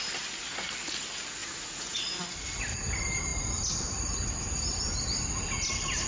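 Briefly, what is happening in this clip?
Forest insects buzzing and trilling in a steady high drone, with many short chirps and whistles on top.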